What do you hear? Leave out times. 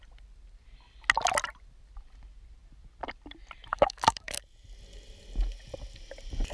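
Water heard underwater on a coral reef.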